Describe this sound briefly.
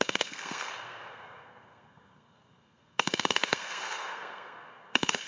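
Semi-automatic rifle bump-fired from a truck-mounted Recoil Rail pintle in short bursts of rapid shots.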